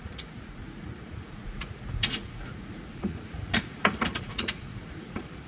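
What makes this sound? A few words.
ratchet wrench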